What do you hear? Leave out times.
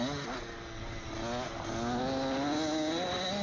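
Motocross bike engine heard onboard, revving up in pitch and dropping back again and again as the rider accelerates between turns and jumps, over a steady rush of wind on the microphone.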